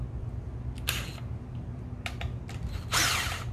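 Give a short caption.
A ratchet and 10 mm socket working the camshaft-holder bolts out of a Honda CBR600F4i cylinder head. The sound comes as several short bursts of ratcheting.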